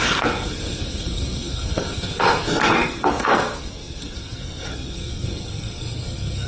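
Steel knife blades clinking and knocking as they are handled and set down, with a few light knocks near the start and a quick cluster of three or four sharper clinks about two to three seconds in.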